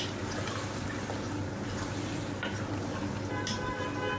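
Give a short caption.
A wooden spoon stirring pork stew simmering in a pot, with scattered sharp knocks of the spoon against the pot, over a steady low hum.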